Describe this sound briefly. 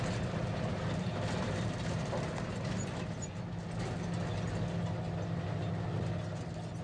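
An old grain truck's engine running steadily as the truck drives, heard from inside the cab.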